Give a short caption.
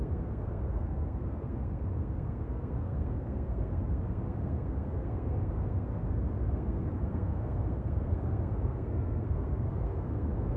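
Jet engines of the North American XB-70 Valkyrie running at full afterburner in flight: a loud, even rumble and rush that holds steady without changing pitch.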